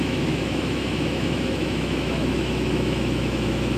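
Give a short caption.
Hitachi EX200LC excavator's diesel engine running with a loud, steady low drone while the machine is loaded onto a truck's lowboy trailer.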